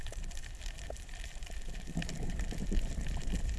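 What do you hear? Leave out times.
Muffled underwater sound from a camera held below the surface.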